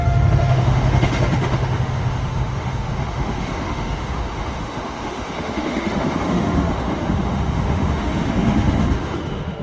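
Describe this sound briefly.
A freight train passing close at speed. The locomotive sounds a single-note horn whose pitch drops as it goes by, over a low engine rumble.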